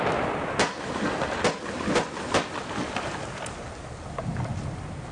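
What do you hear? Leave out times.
Bestseller 'Big Show' compound firework cake firing: many loud shots and bangs in quick succession.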